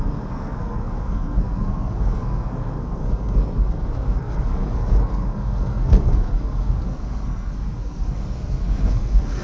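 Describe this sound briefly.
Car cabin noise while driving: a steady low rumble of engine and road.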